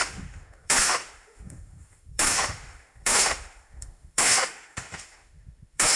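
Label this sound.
handgun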